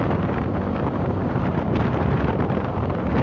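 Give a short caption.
Wind buffeting the microphone of a camera moving along a road, a dense, steady rushing noise with a low rumble beneath.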